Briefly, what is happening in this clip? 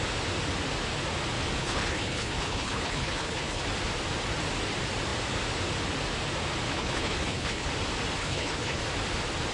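Waterfall rushing steadily: an even, unbroken wash of falling water with no breaks or changes.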